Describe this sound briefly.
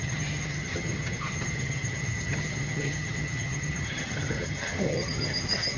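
Crickets trilling steadily in a high, continuous chirr.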